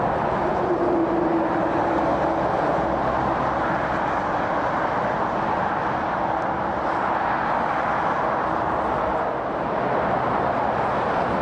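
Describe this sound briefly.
Steady motorway traffic: the tyre and engine noise of lorries and cars passing at speed, swelling and easing slightly as vehicles go by.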